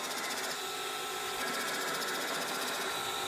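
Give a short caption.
Compressor side of a turbocharger spun by a large electric motor, running steadily at low speed with a high whine over a rush of air.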